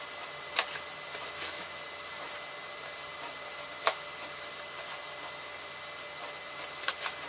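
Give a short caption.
Small pointed scissors snipping into cardstock.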